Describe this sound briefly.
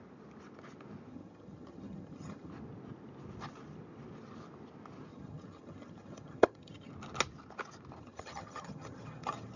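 A small cardboard toy box being handled and opened: scattered sharp clicks and scrapes of the flap.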